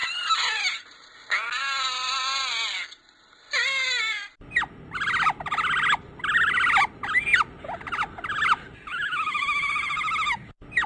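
Otter calling: a run of high-pitched, wavering squeals and chirps, coming more often in the second half over a low background hiss.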